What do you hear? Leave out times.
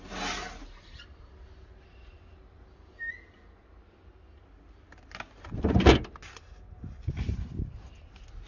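Rustling and knocking as the trunk's carpet lining and trim panels are pulled and handled, with scattered sharp knocks.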